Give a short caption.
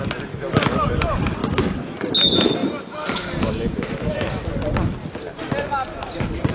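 Footballers shouting on the pitch.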